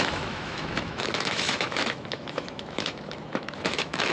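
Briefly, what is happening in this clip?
Plastic film of a silage bag crackling and crinkling in irregular bursts as it is opened and peeled back by hand.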